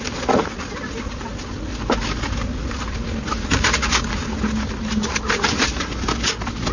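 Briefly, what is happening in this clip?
Scattered clicks, knocks and scrapes of a trowel working wet concrete in a plastic paving-stone mould, over a steady low rumble.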